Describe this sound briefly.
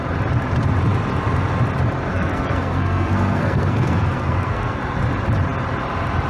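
Golf cart running steadily while driving over rough dirt and grass, with its motor's low hum throughout. Bumping and rattling from the cart grows heavier in the later part as it crosses rougher ground.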